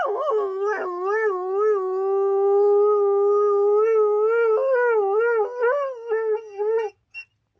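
Retired racing greyhound howling: one long howl that wavers up and down, then holds fairly steady through the middle, and breaks into short rising-and-falling notes near the end before stopping.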